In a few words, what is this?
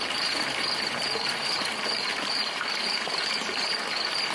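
insect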